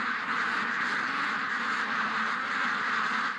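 A large flock of domestic ducks quacking together in a loud, dense, unbroken chorus, stirred up by a dog running among them.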